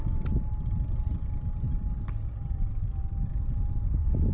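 E-bike riding along a paved path: the electric motor's steady whine, drifting slightly in pitch, over wind rumble on the microphone, with two faint clicks early and about two seconds in.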